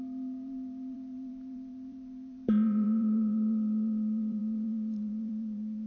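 Singing bowl ringing, with a slow wavering decay. A second, slightly lower-pitched bowl is struck about two and a half seconds in and rings on, fading gradually.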